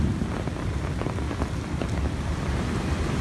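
Heavy rain falling steadily, an even hiss with scattered close drop taps.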